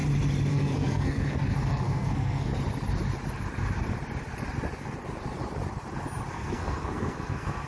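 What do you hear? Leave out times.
Cars pulling away and driving past.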